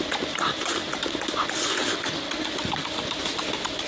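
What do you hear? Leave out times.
Close-up eating sounds.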